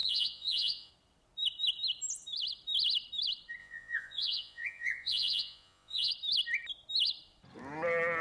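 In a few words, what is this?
animals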